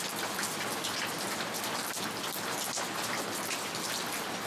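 Steady rain falling, with single drops tapping sharply and irregularly close by over an even hiss.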